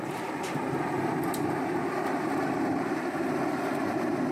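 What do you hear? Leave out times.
Small sawdust burner firing: a steady rushing noise of the flame jet blowing out of its nozzle, with scattered sharp crackles.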